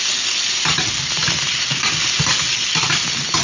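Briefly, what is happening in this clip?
Squash and onion sizzling as they fry in a stainless steel pan, with a spoon scraping and clinking against the pan as they are stirred.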